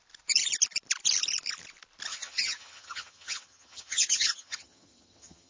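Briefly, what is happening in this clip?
Soup being slurped from spoons.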